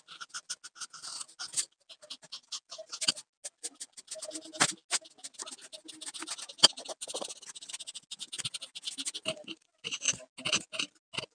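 Marker tip scratching and rubbing across paper in quick strokes as it colours in. Near the end the strokes give way to a run of sharp snips as scissors cut through the paper.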